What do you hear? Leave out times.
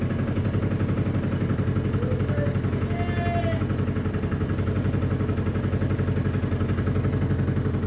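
Small engine of an auto-rickshaw running steadily, its low hum constant throughout, with faint street noise around it.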